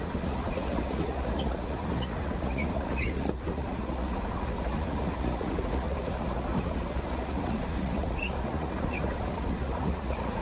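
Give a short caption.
Diesel passenger train running along the track, heard from the driver's cab: a steady rumble of wheels and running gear, with a few faint clicks over the rail joints.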